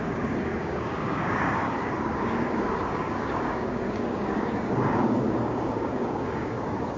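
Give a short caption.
Airbus A400M's four turboprop engines running as it flies low on approach: a steady aircraft drone that swells and eases a little.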